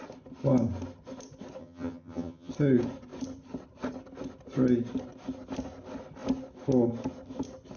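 Mechanism of a De Vry 35mm silent film projector turned slowly by hand: many light clicks from the gears and intermittent sprocket, with a rubbing squeak that recurs about every two seconds.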